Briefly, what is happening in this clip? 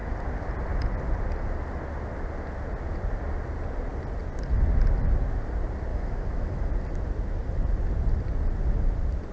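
Wind buffeting the nest camera's microphone.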